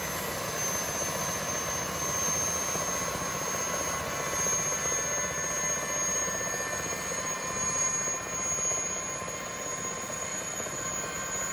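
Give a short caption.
Aérospatiale Gazelle helicopter's Turbomeca Astazou turbine whining on the ground during start-up, its high-pitched whine rising slowly and steadily in pitch as the engine spools up.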